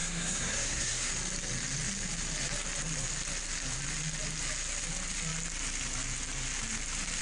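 Meat and sweet potato pieces frying in oil in a grill pan over a gas burner: a steady sizzle with fine crackles throughout.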